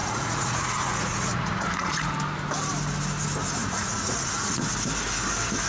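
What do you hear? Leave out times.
Wet sanding by hand: a sanding block with 320-grit wet-and-dry paper rubbed back and forth over a car's wet, painted steel roof. It makes a steady wet rubbing and scraping, with small clicks as the block shifts. The paint is being flatted back toward the primer.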